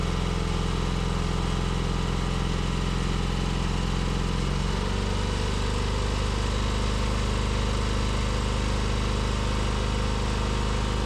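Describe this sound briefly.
Propane-fuelled Onan engine of a Grove Stevedore mobile crane running steadily.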